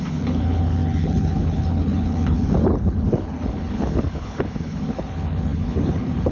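Ferry's engine running with a steady low drone, eased off for a while around the middle and strong again near the end, with wind buffeting the microphone.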